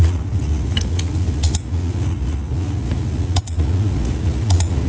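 A few separate computer mouse clicks, spaced irregularly, over a steady low electrical hum.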